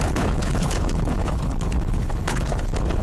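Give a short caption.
Tornado wind blasting the microphone in a loud, steady rush, with many sharp knocks and clicks scattered through it from debris striking.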